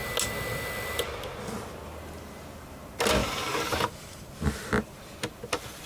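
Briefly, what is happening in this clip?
Slim tray-loading optical drive from an iMac G4 being handled: a string of sharp clicks and taps from a plastic pick and the drive's tray mechanism.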